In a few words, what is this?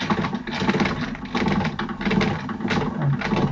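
steam engine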